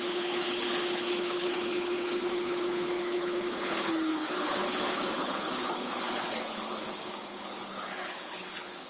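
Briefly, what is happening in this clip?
Table saw running steadily with a steady hum while its blade, set for a very shallow cut, scores a narrow U-shaped groove into the top of a wooden chair seat blank pushed across and pivoted on a sliding jig.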